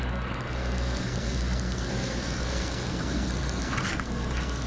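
Steady low drone of the sportfishing boat's engine, with churning water rushing along the hull.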